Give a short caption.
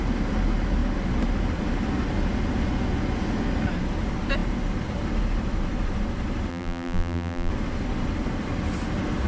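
Steady low rumble inside the cabin of a Chevrolet Silverado pickup driving slowly on a gravel road.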